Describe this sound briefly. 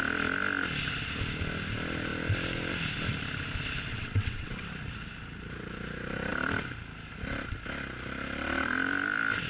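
Dirt bike engine running along a trail, swelling in several strong throttle surges and easing off between them.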